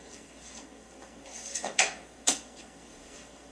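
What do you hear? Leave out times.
Pots and a strainer clanking on a stovetop as boiled potatoes are moved into the strainer: about five sharp metal knocks.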